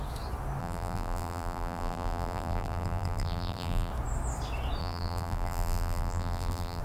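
Birds chirping and singing in short phrases, clearest about two and a half to four and a half seconds in, over a steady low background rumble.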